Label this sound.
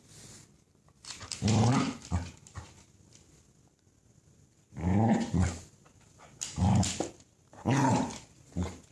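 dog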